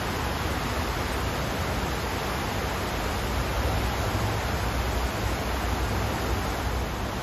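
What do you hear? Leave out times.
Steady rushing of water cascading down the walls of the 9/11 Memorial reflecting pool into the basin, a continuous waterfall sound.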